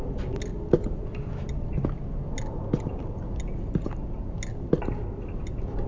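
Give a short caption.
Dense, close crackling and sticky crunching.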